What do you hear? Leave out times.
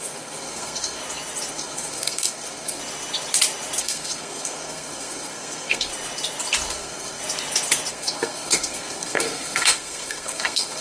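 Thin stream of tap water running and splashing onto a wooden cutting board while pieces of swimming crab shell are rinsed under it, with irregular sharp clicks and splashes scattered throughout.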